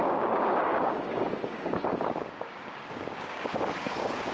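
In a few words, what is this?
road traffic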